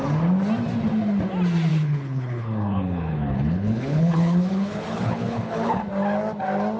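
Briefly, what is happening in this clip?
Modified car engines revving hard, their pitch climbing and falling again and again as the cars pull away.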